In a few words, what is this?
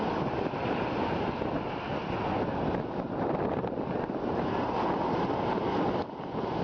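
wind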